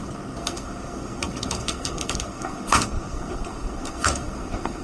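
Typing on a computer keyboard: a run of light, irregular keystrokes, with two much louder clicks about three and four seconds in.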